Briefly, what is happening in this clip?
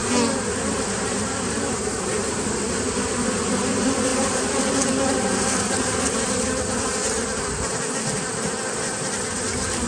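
Honeybees buzzing at a nuc hive's entrance: a steady, continuous hum of many bees flying in and out, its pitch wavering slightly as individual bees pass close.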